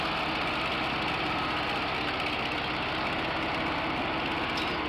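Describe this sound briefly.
1956 Farmall Cub tractor's four-cylinder flathead engine running steadily as the tractor is driven.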